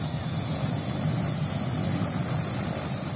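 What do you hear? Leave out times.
OH-58D Kiowa Warrior helicopter running on the ground, its Rolls-Royce T703 turboshaft and rotor giving a loud, steady noise with a thin high turbine whine.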